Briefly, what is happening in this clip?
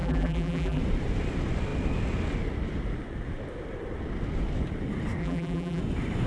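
Wind buffeting the microphone of a camera carried on a paraglider in flight.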